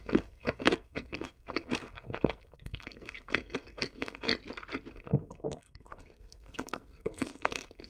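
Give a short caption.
Close-miked crunching and chewing of a crispy, sauce-coated fried chicken drumstick.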